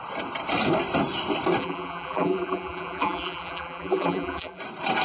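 Irregular clicks and knocks of hand tools and car parts being handled, about seven in all, a couple of them ringing briefly.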